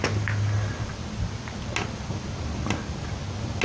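Firewood catching in a homemade popcorn-tin wood stove, popping and crackling: a few scattered sharp pops, the loudest near the end.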